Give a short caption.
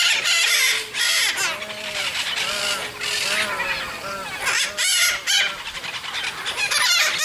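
Red-shouldered macaws (Diopsittaca nobilis) giving harsh, screeching calls in about five loud bursts, with quieter calling between them.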